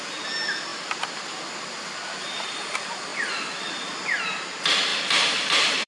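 Common hill mynas calling: scattered short whistled notes and two clear whistles sliding downward, over a steady background hiss. About four and a half seconds in come three loud, harsh, noisy bursts, and then the sound cuts out suddenly.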